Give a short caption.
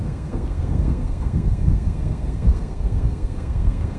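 Wind buffeting the microphone as a steady low rumble.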